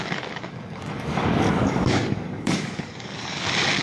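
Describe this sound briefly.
Aerial fireworks shells bursting in a display.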